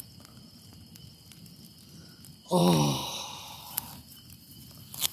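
Paper and cardboard bonfire crackling faintly, with a few sharp pops near the end. About three seconds in, a person lets out a loud sigh that falls in pitch.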